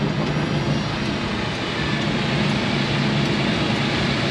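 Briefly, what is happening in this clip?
Lorry's diesel engine heard from inside the cab, running steadily at low speed as the truck rolls slowly into the rail shuttle's loading wagons.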